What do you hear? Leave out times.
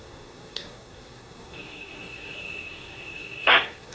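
A handheld two-metre ham transceiver is fitted onto an antenna coax connector, with a few small handling clicks.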